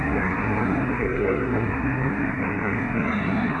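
Steady road and engine noise heard inside a car's cabin while it cruises at highway speed, with a constant low hum under the tyre rumble.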